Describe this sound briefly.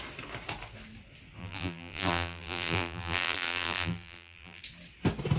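A knife slitting the packing tape on a cardboard box, with scraping and rustling of cardboard and plastic wrap.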